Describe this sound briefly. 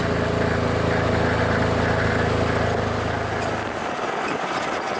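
Engine of a side-by-side off-road vehicle running steadily as it drives a sandy dirt trail, with tire and road noise. The engine note changes abruptly several times.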